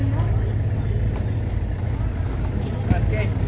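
Steady low background rumble, with people's voices at the start and again near the end, and a single short click about three seconds in.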